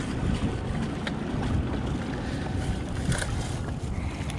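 Wind buffeting the microphone and small waves lapping against the hull of a canoe, with a few light clicks and knocks, sharpest right at the start.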